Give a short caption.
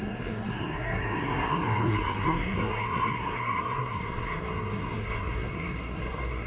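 Irisbus Cristalis ETB 18 articulated trolleybus accelerating: the electric traction motor's whine climbs slowly in pitch, several tones together, over a low road rumble.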